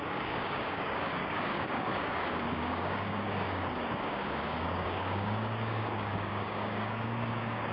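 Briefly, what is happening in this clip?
Car driving through deep floodwater: a steady rush of water thrown up from the wheels and along the side, with the engine's low note rising and falling underneath.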